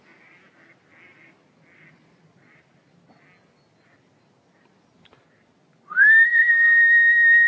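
A single loud whistle to call the dogs back, lasting under two seconds about five and a half seconds in: it slides up quickly at the start, then holds one steady high note before cutting off.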